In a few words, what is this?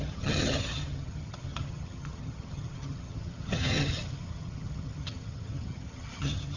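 thread through fabric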